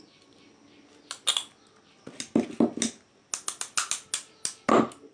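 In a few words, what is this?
pliers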